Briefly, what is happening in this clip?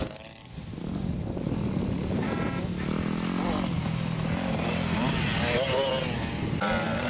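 Dirt bike engines revving on a motocross track, the pitch rising and falling with the throttle.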